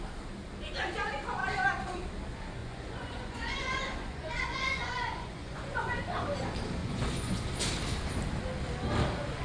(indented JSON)
{
  "title": "Nanshijiao, New Taipei City - soundwalk",
  "date": "2012-09-29 14:09:00",
  "description": "walking in the Traditional Market, Waiting for the train, Sony PCM D50 + Soundman OKM II",
  "latitude": "24.99",
  "longitude": "121.51",
  "altitude": "15",
  "timezone": "Asia/Taipei"
}